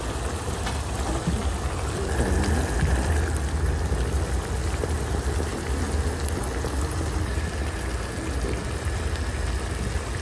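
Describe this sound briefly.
Shrimp and squid stir-fry simmering in its liquid in a pan: a faint, steady bubbling sizzle with a few light ticks.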